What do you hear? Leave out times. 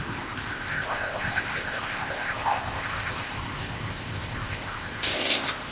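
Water poured from a plastic dipper onto dry rice-bran feed in a basin, trickling steadily.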